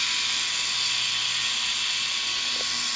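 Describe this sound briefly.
Plastic K'nex roller coaster cars rolling along the track: a steady rushing hiss that swells in repeated short surges as the train runs through the course.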